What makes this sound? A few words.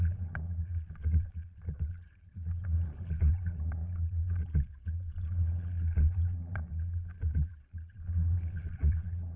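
rowboat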